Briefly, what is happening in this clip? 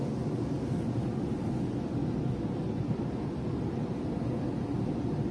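Steady rumbling noise inside an MRT train carriage standing at a station platform with its doors open.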